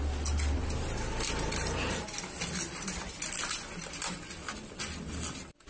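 Two children eating popcorn from steel plates with their mouths: faint crunching and munching with scattered small clicks.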